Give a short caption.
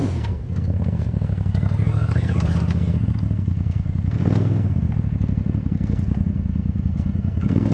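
Tube-chassis Polaris RZR side-by-side engine revved up and down in short repeated blips while crawling a rock ledge, with rocks clattering and scraping under the tyres.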